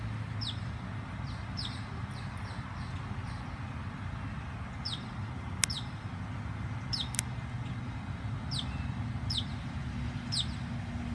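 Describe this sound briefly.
Birds chirping again and again, short high notes that fall in pitch, over a steady low hum.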